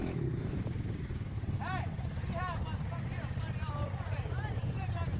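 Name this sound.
ATV engine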